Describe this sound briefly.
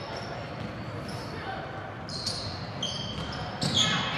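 Basketball game in a gym: a ball bouncing on the hardwood floor amid players' and spectators' shouting voices, echoing in the large hall.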